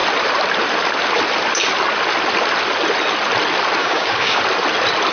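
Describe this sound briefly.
Raw eggs being cracked against the rim of a ceramic plate.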